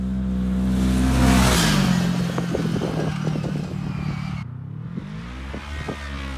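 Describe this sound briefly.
Kawasaki KRX 1000's parallel-twin engine through an RPM SXS catless stainless slip-on sport muffler, running at high revs under hard acceleration.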